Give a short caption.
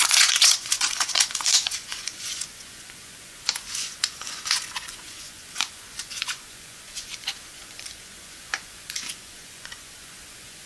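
Foil sachet crinkling and tearing as it is peeled open by hand.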